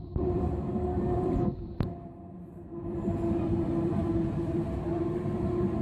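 ÖBB electric-hauled passenger train rolling past on the track, a steady rumble with a steady hum. There is a single sharp click about two seconds in, followed by a brief quieter spell.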